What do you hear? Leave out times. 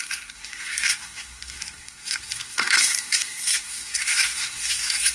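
Small cardboard box being opened by hand.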